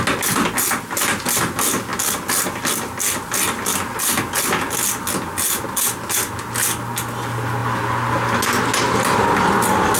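Ratchet wrench with a 10 mm socket clicking in a steady rhythm, about three clicks a second, as it backs out a bolt holding the plastic radiator shroud. A few louder clicks come near the end.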